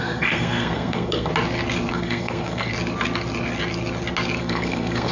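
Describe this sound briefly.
Metal spoon stirring thickened liquid soap in a glass measuring cup, with a swishing sound and several sharp clinks of the spoon against the glass.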